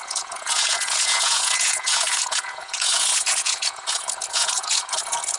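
Plastic snack wrappers crinkling and rustling in irregular bursts as packets are handled and set down.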